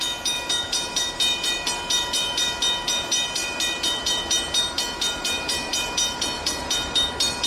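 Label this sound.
crossing bell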